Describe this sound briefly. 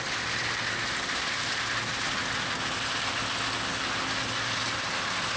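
John Deere 8820 Titan II combine running under load while harvesting corn: the steady note of its 225 hp diesel engine mixed with the constant whine and rush of the threshing and separating machinery.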